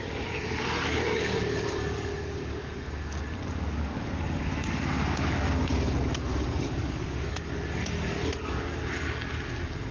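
Road vehicles passing close by, each swelling and fading, around one and a half seconds in and again about five and a half seconds in. In the second half come about seven sharp knocks: a heavy curved knife chopping through a fish steak onto a wooden tree-stump block.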